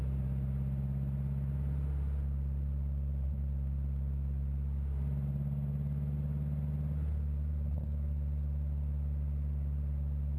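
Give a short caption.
Exhaust of a Mazdaspeed3 with the resonator deleted, heard right beside the tailpipe while driving.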